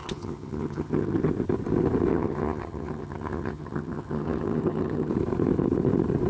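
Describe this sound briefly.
Fingernails scratching and rubbing the worn cover of an old book held close to a binaural ASMR microphone: a dense, crackly scraping in uneven strokes that swells and eases.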